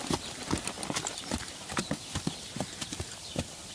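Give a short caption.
Hoofbeats of a ridden horse with its shoes just taken off, bare hooves striking hard, uneven grassy ground in a steady run of dull thuds.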